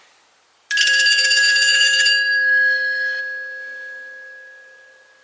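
Nokia C3 mobile phone playing a bell-like ringtone through its speaker. A rapid ringing trill starts suddenly about half a second in and lasts about a second and a half, then a held tone fades away over the next few seconds.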